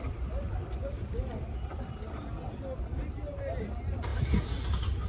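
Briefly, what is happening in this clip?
A car engine running, heard under low rumbling wind on the microphone, with muffled voices in the background.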